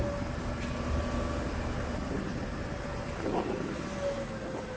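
Car ferry's engines running with a steady hum over a low rumble, the hum sagging slightly in pitch near the end.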